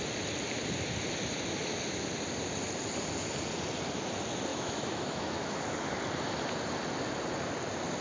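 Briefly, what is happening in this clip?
A steady outdoor rushing noise.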